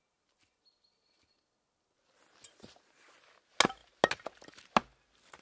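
Hatchet splitting firewood on a chopping block: about four sharp chopping strikes in the second half, after a couple of near-silent seconds.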